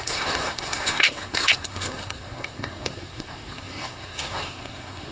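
Hoofbeats of an Appaloosa mare cantering on arena sand, soft and scattered, with two sharp knocks about a second and a half and one and a half seconds in.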